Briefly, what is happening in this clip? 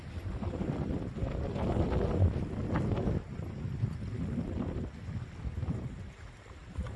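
Wind buffeting the microphone: a low rush that swells and eases in gusts.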